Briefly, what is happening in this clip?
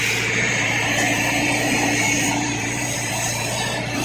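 Diesel engines of a Tata Hitachi hydraulic excavator and a Swaraj tractor running steadily with a constant low drone.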